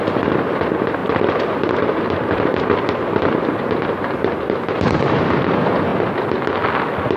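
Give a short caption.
Fireworks display heard from about 700 m away: a continuous run of shell bursts and crackle with many sharp bangs.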